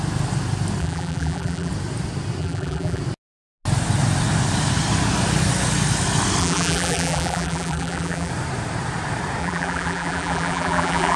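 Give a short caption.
Road traffic: motor vehicles passing, each swelling and fading away.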